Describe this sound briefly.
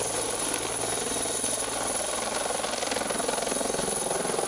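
Helicopter lifting off and climbing away.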